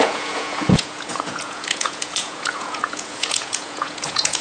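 Chewing of a sticky Curly Wurly caramel-and-chocolate bar: faint, irregular wet clicks and smacks of the mouth working the chewy caramel. A low thump about a second in.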